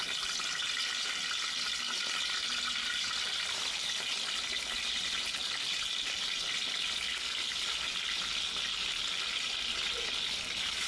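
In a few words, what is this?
frying fish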